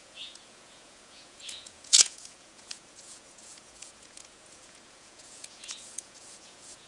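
A paintbrush worked in a watercolour pan and then stroked across paper: soft rustles and small scattered ticks, with one sharp click about two seconds in.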